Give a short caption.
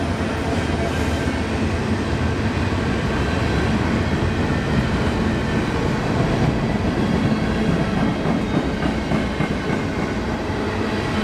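Norfolk Southern freight train passing close by.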